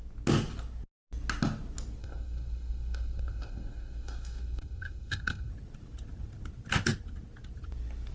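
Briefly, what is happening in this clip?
LEGO plastic bricks clicking and snapping together as the helicopter's tail boom is pressed onto its body, with light handling rattles between. A handful of sharp snaps stand out.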